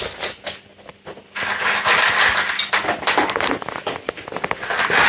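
Siberian husky puppy eating dry kibble from a steel bowl: faint, irregular crunching and small clicks, starting about one and a half seconds in.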